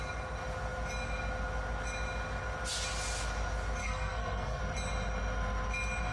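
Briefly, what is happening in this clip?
Diesel freight locomotive approaching.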